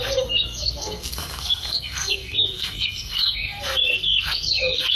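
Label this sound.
fox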